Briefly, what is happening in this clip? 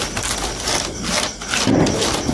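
A plastic sheet crinkling, with irregular soft thumps as hands press and flatten cashew dough under it on a board.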